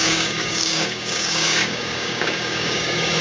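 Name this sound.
wood lathe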